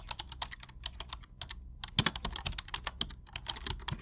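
Ballpoint pen writing on paper: a quick, irregular run of sharp scratching strokes and taps.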